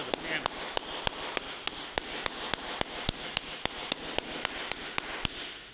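A flat hardwood slapper striking a flat sheet of low-carbon steel laid on a lead-shot bag, in a steady run of sharp slaps about three a second that stops shortly before the end. The even, overlapping blows are stretching the panel to raise a shallow curve in it.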